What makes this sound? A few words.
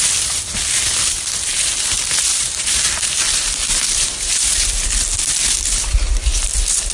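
pine needles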